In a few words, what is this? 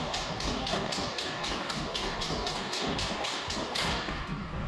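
breathing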